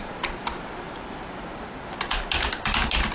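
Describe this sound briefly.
Computer keyboard typing: runs of quick keystrokes entering a shell command.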